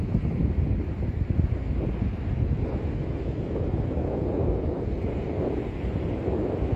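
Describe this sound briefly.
Sea waves breaking and washing over a rocky shore, with wind buffeting the microphone.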